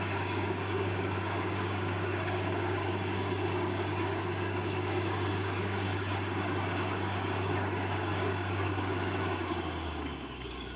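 Truck-mounted borewell drilling rig running steadily under load, its engine hum under the noisy rush of water and cuttings blown out of the borehole. About nine and a half seconds in, the engine note drops lower and quieter.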